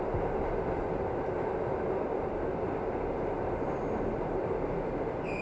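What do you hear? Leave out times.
An R62A subway car running in the tunnel, heard from inside the car: a steady loud rumble and roar of wheels on rails.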